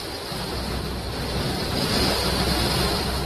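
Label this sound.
rain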